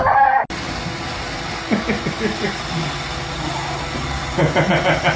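A toddler's crying wail breaks off under half a second in. Then a robot vacuum cleaner runs with a steady hiss, while a baby makes a few short babbling sounds and a quick run of laughter comes near the end.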